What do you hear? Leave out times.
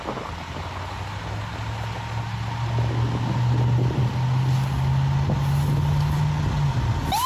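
A fire engine's heavy diesel engine running loudly as it pulls out.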